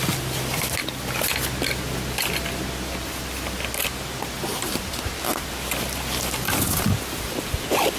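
Scattered clicks, scrapes and rustles of a rifle being picked up and set down on its folding bipod, with clothing rustling as the shooter kneels and gets into position.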